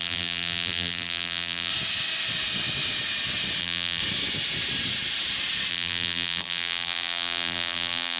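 Zipline trolley pulleys running along a steel cable: a loud, steady whirring hiss mixed with rushing wind, with a tone that slides slowly lower as the rider slows toward the platform. The sound falls away at the end as the trolley arrives.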